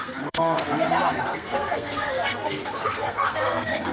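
A crowd of people talking and calling out over one another in an excited babble of voices, with a sharp loud click about half a second in.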